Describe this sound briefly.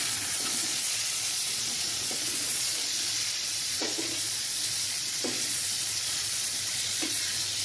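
Hilsa fish pieces sizzling steadily in hot oil in a wok.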